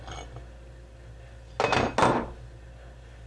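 Aluminum soft-plastic bait injection mold being opened by hand: a few faint metal clicks, then two sharp metal knocks about half a second apart around one and a half seconds in as the mold halves come apart.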